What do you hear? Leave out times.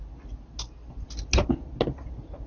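Scattered light clicks and taps from handling a circuit board, a soldering iron and small parts during desoldering.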